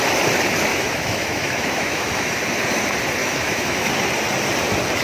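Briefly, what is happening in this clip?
Sea surf washing over and around shoreline rocks, a steady rush of water.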